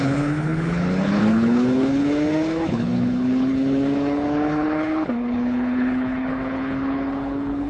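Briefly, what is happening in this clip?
A tuned Porsche 991 Turbo S with its twin-turbo flat-six and a Mercedes-AMG C 63 with its twin-turbo V8 accelerating flat out side by side from a rolling start. A deep rumble gives way to an engine note rising steadily in pitch, broken by three upshifts, each a sudden drop in pitch, as the cars pull away into the distance.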